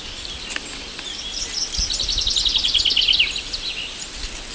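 A songbird singing a quick trill of repeated high notes that slides slightly down in pitch, about two seconds in, among scattered faint chirps over a low outdoor rumble.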